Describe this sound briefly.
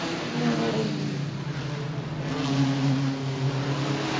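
Vintage under-2-litre production sports cars racing past, their engines getting steadily louder as they approach. The engine pitch shifts a few times as they come through.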